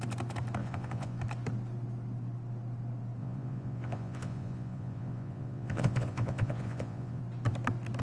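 Typing on a computer keyboard: short runs of key clicks with pauses between them, over a steady low hum.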